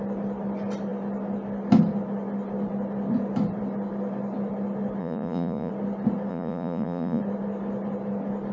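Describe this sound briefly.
Small metal brackets and fittings handled and fitted by hand to a motorcycle's frame: a few light knocks and clicks.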